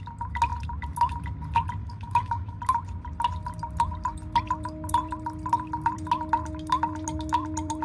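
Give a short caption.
Irregular, rapid dripping plinks, each ringing briefly at about the same pitch.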